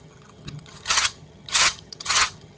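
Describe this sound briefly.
Clear plastic Crystal Ghost Cube (a shape-shifting 3x3 twisty puzzle) being turned by hand: light ticks of the layers turning.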